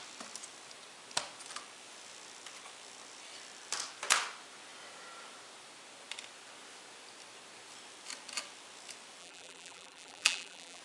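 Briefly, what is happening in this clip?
Irregular small clicks, snaps and taps of plastic parts and a pry tool as an Acer Aspire One D250 netbook's palmrest and touchpad are pried off its case.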